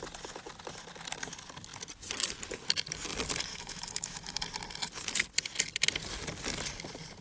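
Scattered light clicks and rattles of small metal parts and hard plastic as a car's dashboard display unit is worked loose by hand, with one sharper click about five and a half seconds in.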